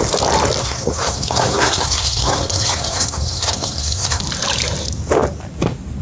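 Water streaming and dripping from a wet cloth lifted out of a plastic bucket of wash water, then two short splashes a little after five seconds as the cloth is pushed back into the bucket.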